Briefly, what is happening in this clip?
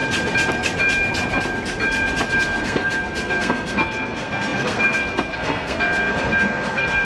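Narrow-gauge passenger train hauled by a U 37.0 steam locomotive rolling slowly past.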